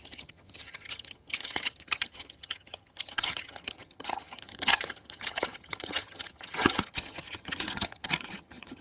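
Shiny foil-plastic wrapper of a hockey card pack being torn open and crinkled by hand: dense, irregular crackling that stops just at the end.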